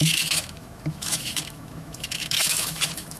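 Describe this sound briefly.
Bearded dragon seizing and swallowing a pinky rat on cardboard.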